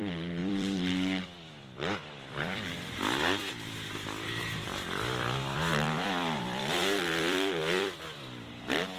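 A 250cc four-stroke motocross bike ridden hard on a dirt track. The engine revs rise and fall over and over as the rider works through the gears, with short dips where the throttle is shut over jumps and into corners.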